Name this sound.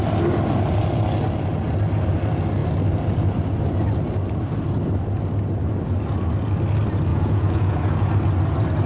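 race car engine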